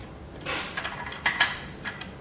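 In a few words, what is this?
metal tools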